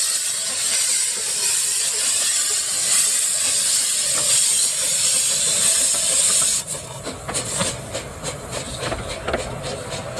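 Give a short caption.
Narrow-gauge steam locomotive pulling away with its carriages, with a steady hiss of steam from its open cylinder drain cocks.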